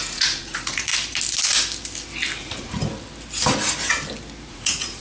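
Large kitchen knife chopping through a raw chicken carcass on a wooden cutting board: a string of irregular knocks of the blade on the board and crunches of bone breaking.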